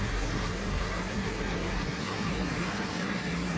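A vehicle engine idling steadily, a low hum under an even hiss, with a slight change in the hum near the end.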